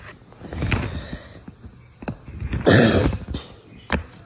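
A person coughing: a softer cough about half a second in and a louder one about two and a half seconds in, with a few short clicks between and after.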